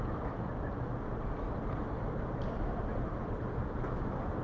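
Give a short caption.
Walt Disney World monorail train running along the track through the resort's concourse.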